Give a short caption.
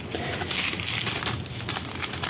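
Small plastic zip-lock bags of square diamond-painting drills crinkling and crackling faintly as they are handled and shuffled in the hand.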